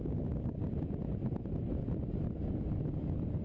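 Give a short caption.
Heavy wind and road rumble on the outside of a Harper sports car at racing speed, with its engine heard underneath.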